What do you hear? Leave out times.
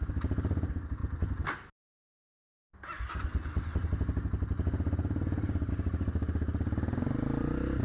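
Dirt bike engine running while the bike is ridden, steady for most of the time.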